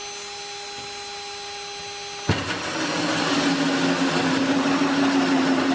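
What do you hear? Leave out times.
Electric drill with a hole saw cutting through a fiberglass bumper. The motor first whines steadily at a high pitch.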